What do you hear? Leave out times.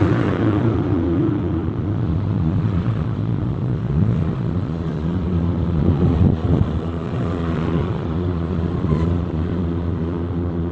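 Motorcycle engine running with road traffic going past, heard from a moving scooter in slow, heavy traffic.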